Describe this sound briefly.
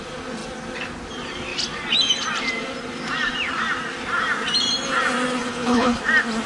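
Honey bees buzzing around a hive entrance as a steady hum, under repeated runs of loud honk-like bird calls and scattered higher chirps from birds nearby.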